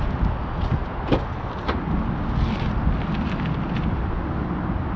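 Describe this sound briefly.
Steady outdoor wind rumble on the microphone beside a Lexus GX460.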